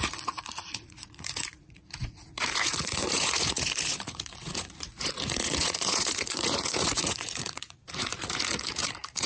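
Small plastic toy-packaging wrapper being torn open and handled, crinkling in irregular bursts. It goes quiet for about a second about one and a half seconds in, and drops out briefly near the end.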